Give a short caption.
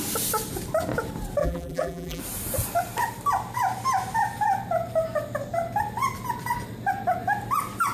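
Australian Shepherd puppy whining.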